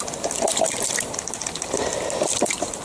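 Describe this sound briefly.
Quick small splashes and drips at the surface of a water tank where crucian carp are taking boiled buckwheat scattered on the water.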